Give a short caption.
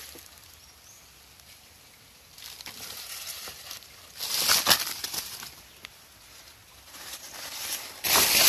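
Dry leaf litter rustling and crackling as something moves over it, in three short bursts.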